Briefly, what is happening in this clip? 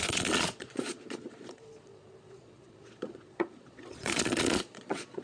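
A tarot deck being shuffled by hand.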